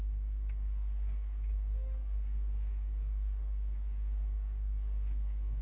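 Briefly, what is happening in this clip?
Steady low electrical hum with a faint high-pitched whine above it, dotted with scattered soft clicks.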